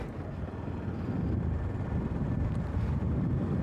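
Motorcycle riding along at a steady speed: engine and road rumble with wind buffeting the bike-mounted microphone.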